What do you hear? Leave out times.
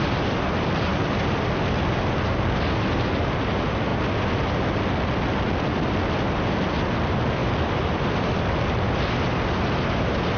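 Steady rush of wind and paramotor engine noise in flight, picked up on the camera's own microphone.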